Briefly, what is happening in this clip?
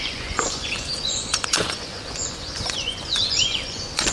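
Wood being chopped or split.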